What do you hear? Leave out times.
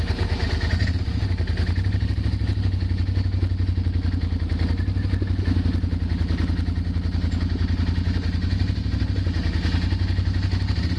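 ATV (quad bike) engine running close to the microphone as the machine climbs a rocky dirt track, its pitch rising and falling a little with the throttle.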